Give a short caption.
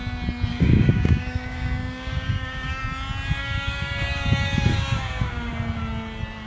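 Cox .049 Tee Dee two-stroke glow engine buzzing steadily at a high pitch on a model airplane in flight.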